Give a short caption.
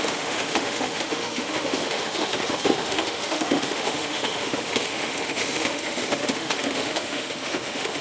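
Hail and rain pelting down in a heavy storm.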